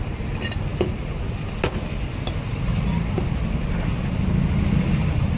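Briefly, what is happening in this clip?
A large curved knife chopping parrot fish pieces on a wooden block.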